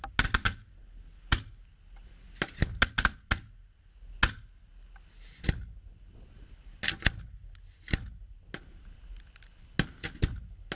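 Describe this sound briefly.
Fireworks display: aerial shells bursting overhead in a rapid, irregular string of sharp bangs, often several close together, with a low rumble lingering between them.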